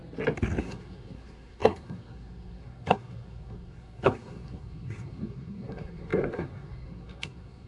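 Handheld spot-welder probes firing on copper strip laid over nickel on a lithium-ion battery pack. There are several sharp snaps a second or more apart, with scrappier handling noise between them.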